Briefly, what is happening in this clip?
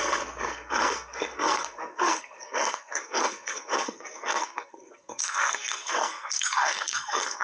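Close-miked biting and crunching of soft ice chunks coated in matcha powder: dense, rapid cracks as the ice is bitten and chewed, with a couple of brief pauses.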